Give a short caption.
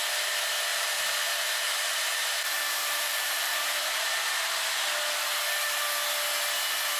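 Woodworking machinery running: the Leehyun Multiwood routing machine's spindle gives a steady, high, hissy whine.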